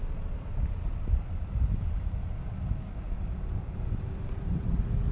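Wind rumbling on a handheld camera's microphone during a walk, with a faint steady hum joining in the second half.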